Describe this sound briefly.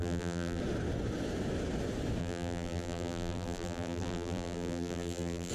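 Wind buffeting the microphone over the steady wash of breaking surf.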